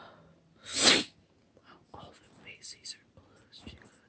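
A person sneezing once, a loud, short burst about a second in, followed by faint soft breathy sounds.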